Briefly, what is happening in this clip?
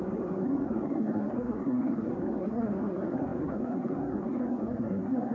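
A steady, unchanging low rumbling noise with no events in it.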